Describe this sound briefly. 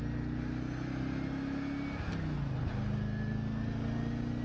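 Twin-turbo V8 of a 1000 hp Callaway Corvette, heard from inside the cabin, pulling up through the gears.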